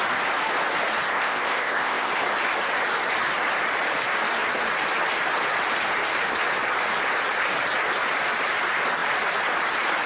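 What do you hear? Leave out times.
Theatre audience applauding at a curtain call.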